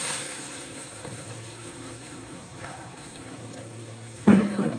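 Gravy simmering in a frying pan and stirred with a wooden spatula as a cornflour slurry is poured in to thicken it, with a brief hiss of pouring at the start. A short louder knock comes near the end.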